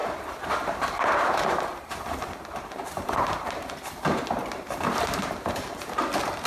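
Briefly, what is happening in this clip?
Lacing being drawn through the holes of a fiberglass lamp-shade panel and around its wire ring, with the stiff panel rustling and flexing in the hands. It comes as a string of short, irregular pulls and rustles.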